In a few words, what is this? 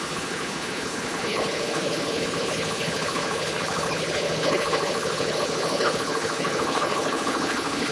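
boat engine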